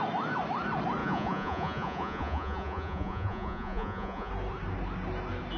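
Ambulance siren wailing in quick up-and-down sweeps, about two to three a second, growing fainter over the seconds, over a haze of traffic noise.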